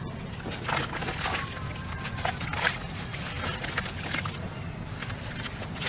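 Wet sand-cement chunks squeezed and crumbled by hand in a tub of water: sloshing water with irregular splashes and gritty crumbs dropping back in.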